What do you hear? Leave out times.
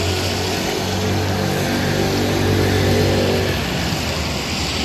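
Siemens Combino tram pulling up at a stop.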